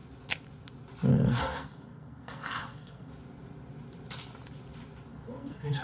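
A small plastic condiment sachet being torn open with the teeth: a few faint clicks and crinkles, then short rips, the loudest about a second in.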